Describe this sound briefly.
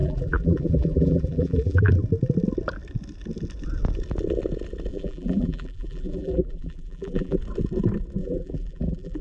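Muffled underwater noise of water moving and gurgling around a camera in the sea.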